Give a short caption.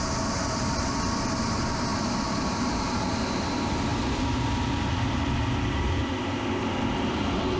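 Onboard camera sound of a Sonex SubSonex mini jet in flight: the steady whine of its small Czech-built turbojet over rushing wind noise.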